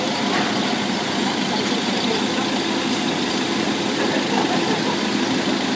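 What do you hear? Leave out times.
An engine idling: a steady, even low hum with no change in pitch or level.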